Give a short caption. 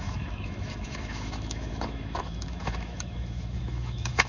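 Metal clinks and light scrapes as a new Spicer truck universal joint and its parts are handled.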